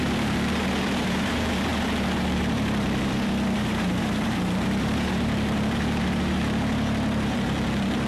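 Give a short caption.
V12 tank engine on a test stand starting up: a short crank.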